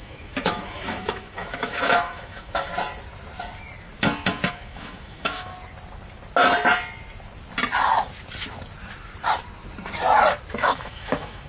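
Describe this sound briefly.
A steady high-pitched insect drone, typical of crickets, with scattered sharp metal clinks and scrapes from a steel spoon and plate-lid on a steel kadai as leaves are stirred in oil.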